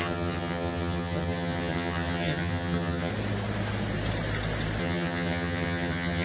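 A tractor engine running steadily, its low hum constant, under the even rush of fast-flowing muddy floodwater.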